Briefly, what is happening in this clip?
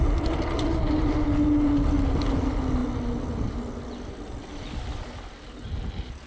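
A motor engine running with a steady hum over low wind rumble on the microphone.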